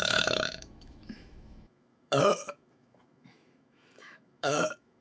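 Three burps by a woman: a long one lasting nearly a second at the start, then two short ones, the loudest about two seconds in and the last near the end.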